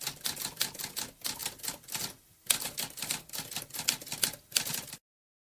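Typewriter keys being struck in a fast, dense run of clacks, with a brief pause about halfway through, stopping abruptly about four and a half seconds in.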